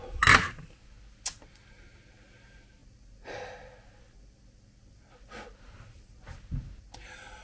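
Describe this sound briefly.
Hands working a PL259 coax connector and cable.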